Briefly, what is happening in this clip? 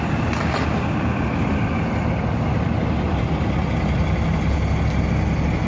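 Steady low background rumble, typical of distant road traffic.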